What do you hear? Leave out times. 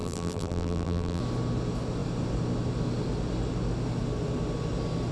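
Steady, loud hum of running industrial machinery, a low drone with a thin constant whine above it.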